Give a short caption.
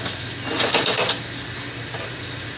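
Socket ratchet wrench clicking in quick runs while loosening engine-support bolts, over a steady low hum.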